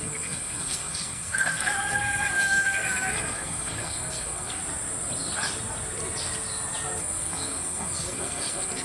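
A rooster crowing once, about one and a half seconds in: one long, nearly level call lasting close to two seconds.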